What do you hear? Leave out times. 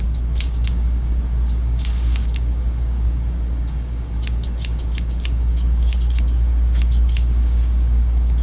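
Curved grooming shears snipping through a Bichon puppy's coat in quick runs of sharp clicks, over a steady low hum.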